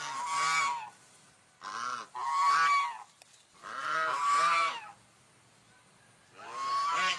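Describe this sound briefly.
Swans calling over and over in clusters of repeated calls, with brief pauses between clusters.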